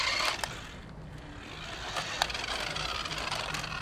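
Toy-grade RC car's small electric motor whining and its tyres rolling on concrete on a slow takeoff run. The sound is louder at first, drops away about half a second in, then builds again, with a few light clicks.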